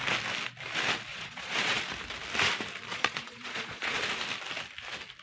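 Plastic packaging crinkling and rustling in irregular surges as a parcel is unwrapped by hand.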